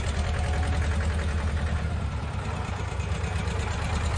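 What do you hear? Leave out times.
Heavy construction-machinery engine running steadily at idle, a deep, even rumble with a faint wavering higher whine coming and going.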